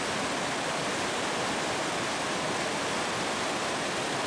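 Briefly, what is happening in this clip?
A rocky mountain stream rushing and splashing over boulders: a steady, even roar of fast-flowing water.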